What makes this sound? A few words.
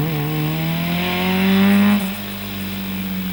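car engine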